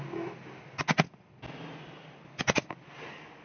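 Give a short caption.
Mallet blows on a stitching chisel punching stitch holes through cowhide on a wooden block.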